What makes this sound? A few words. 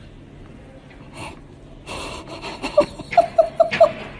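laughter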